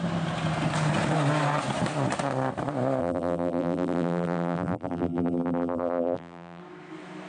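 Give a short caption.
Rally cars at full throttle on a wet tarmac stage, one after another. Each engine note climbs and steps through the gears as the car approaches, and sharp cracks come from the exhaust.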